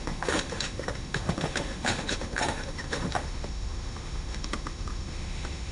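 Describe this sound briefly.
Irregular small clicks and taps of a screwdriver and wire ends against a plastic terminal block as wires are fastened into it.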